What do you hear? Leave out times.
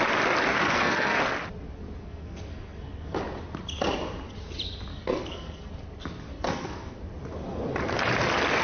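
Crowd applauding.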